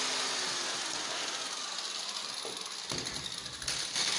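Hand-held electric angle grinder spinning down after being switched off, its whine falling in pitch as the disc coasts to a stop. A few low knocks and handling noises follow about three seconds in.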